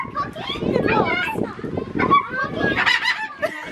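Children's voices with a bird's calls mixed in.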